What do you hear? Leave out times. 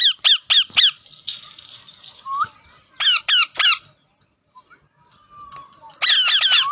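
Green Indian ringneck parakeets screeching.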